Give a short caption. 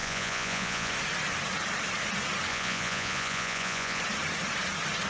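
Floodwater rushing: a loud, steady hiss of water pouring down a flight of stone steps.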